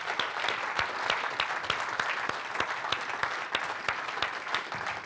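Audience applauding, with a run of louder claps close to the microphone standing out above the rest; the applause dies away near the end.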